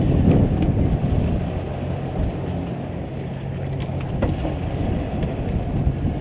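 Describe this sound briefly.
A boat's engine drones steadily under way, with water rushing along the hull and wind on the microphone.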